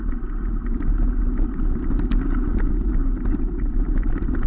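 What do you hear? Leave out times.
Steady wind noise on the microphone of a camera on a moving mountain bike, with tyres rolling over a dirt track and short rattles from the bike over bumps.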